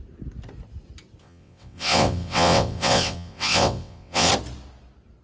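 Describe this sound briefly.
DeWalt cordless impact driver run in five short bursts, driving a screw through the aluminium sheet of a roof raise.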